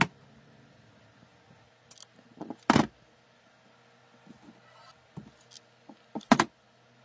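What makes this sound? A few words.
whoosh and handling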